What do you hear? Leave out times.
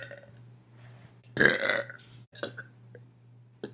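Young women belching one after another.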